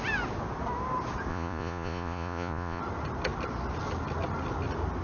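North American beaver gnawing through a branch, its incisors scraping the wood in a few short bites, over a steady low rumble of running water. A bird gives a short falling call near the start.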